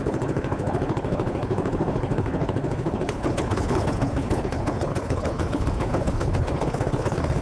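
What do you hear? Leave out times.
Predator 224cc single-cylinder engine on an RT200 minibike, built with a flat-top piston and billet rod and running an E50 ethanol blend. It idles.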